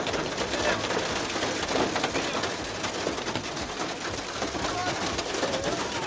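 Heavy storm rain beating on the roof and windows of a vehicle, heard from inside the cabin as a dense, steady hiss thick with sharp individual hits.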